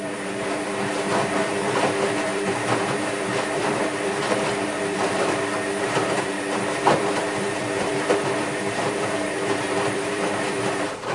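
The drum of an AEG Lavamat Protex L72475FL front-loading washing machine turns for about eleven seconds: a steady motor hum under the noise of wet laundry tumbling, with scattered soft knocks. The hum and tumbling stop shortly before the end.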